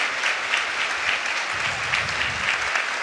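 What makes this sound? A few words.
crowd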